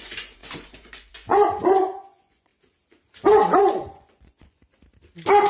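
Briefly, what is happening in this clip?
Husky-type dog barking.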